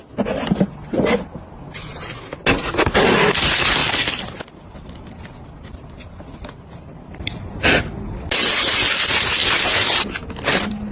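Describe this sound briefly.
Close handling noises of unpacking: taps, clicks and scrapes of objects being picked up and set down, between bursts of rustling packaging.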